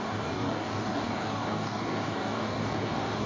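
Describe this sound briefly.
An old, retro-style bathroom hand dryer running continuously: a steady rush of blown air with a low, constant hum under it.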